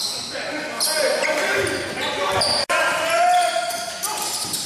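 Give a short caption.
A basketball game in a large gym: a ball bouncing on the hardwood court among players' voices and shouts.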